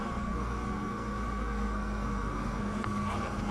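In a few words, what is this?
machine hum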